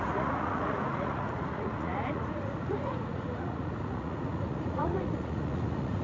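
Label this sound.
traffic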